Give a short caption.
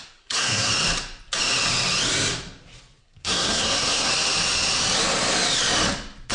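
DeWalt cordless drill turning a long spade bit through wooden studs, run in about six bursts with short stops between. Its motor whine dips and recovers as the bit loads up in the wood.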